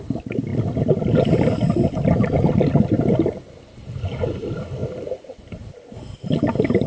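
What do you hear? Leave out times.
Scuba regulator exhaust.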